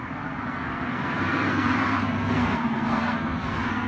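A vehicle passing by: an engine hum with a low tone that swells to its loudest about two seconds in, then fades a little as its pitch drops slightly.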